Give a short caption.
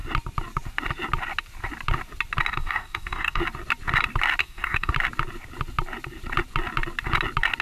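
Wind buffeting an action camera's microphone, with a steady rumble and many irregular handling knocks and rustles as the camera is carried along.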